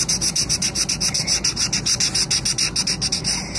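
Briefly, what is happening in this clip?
Felt-tip marker rubbing back and forth on paper in quick, rapid scratchy strokes as an area is coloured in, with a few short pauses.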